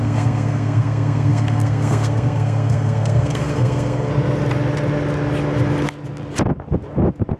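A steady machine hum with faint scattered clicks. About five and a half seconds in it drops away sharply, and a quick string of five or six loud short sounds follows.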